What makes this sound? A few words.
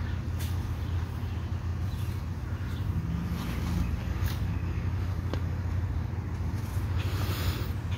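breathing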